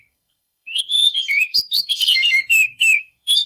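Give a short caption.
Oriental magpie-robin (kacer) singing loudly in quick phrases of rising and falling whistles mixed with sharp clicking notes.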